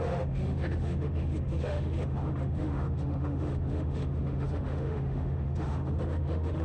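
Steady low drone of a moving car heard from inside its cabin: engine and road noise.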